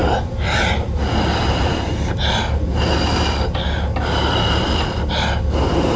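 A person blowing hard and repeatedly across wet acrylic paint on a canvas to push and stretch it, each long blow broken by a quick, audible breath in. The breath sounds are close and loud on a clip-on microphone.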